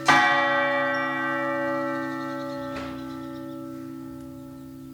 Dubrovnik, city tower bells - counting hours
recorded at the top of the tower, near the winding up mechanism